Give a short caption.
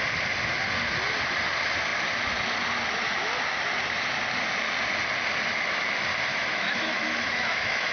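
A large brush and vegetation fire burning close by: a steady, dense crackling that holds level throughout.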